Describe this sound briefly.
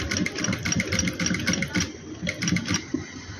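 Industrial lockstitch sewing machine stitching a seam through layered fabric, its needle ticking quickly and evenly.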